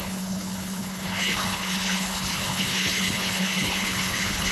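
Hot-air rework station blowing through its nozzle onto a circuit board: a steady hiss over a constant low hum, a little stronger from about a second in, as it heats the solder to fit a replacement diode.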